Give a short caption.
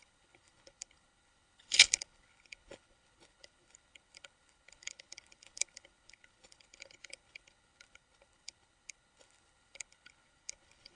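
Irregular sharp clicks and wet patter from a freshly caught squid on its jig being handled over rocks.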